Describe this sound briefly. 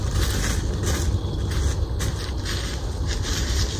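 Footsteps crunching and shuffling through dry fallen leaves.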